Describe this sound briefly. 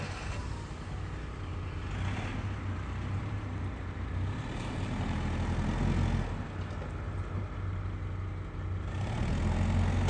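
Allis-Chalmers ACC 30 forklift's LP-gas engine running as the forklift is driven, speeding up and easing off several times.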